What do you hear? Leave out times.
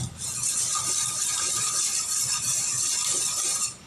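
Stirring a runny cake batter in a stainless steel bowl, the utensil scraping and clinking against the bowl.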